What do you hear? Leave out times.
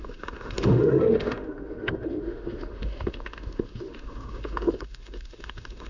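Sea water around a GoPro microphone.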